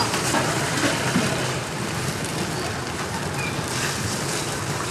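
Cakes frying in hot oil: a steady, even sizzle.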